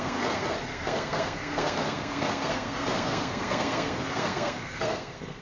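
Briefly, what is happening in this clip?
A JR E259 series Narita Express passing at high speed, its wheels clacking over rail joints in a quick, steady run of beats.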